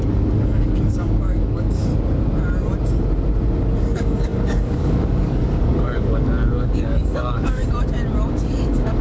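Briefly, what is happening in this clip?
Steady road and engine noise inside a car cruising on a highway, with a voice coming through faintly at times.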